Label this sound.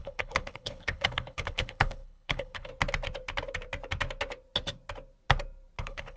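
keyboard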